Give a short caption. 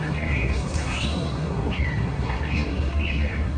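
Birdsong.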